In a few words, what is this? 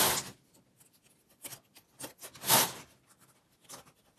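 knitting machine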